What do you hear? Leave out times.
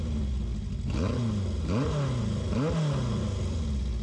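Honda CB750 Four's air-cooled inline-four engine revved with a series of quick throttle blips, settling briefly to idle.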